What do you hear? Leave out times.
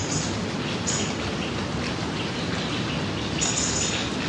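Gentle rain falling steadily, with birds chirping briefly several times over it.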